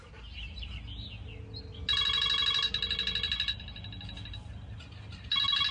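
Smartphone ringing with a trilling, old-style telephone-bell ringtone: one ring of about a second and a half, a pause, then a second ring starting near the end.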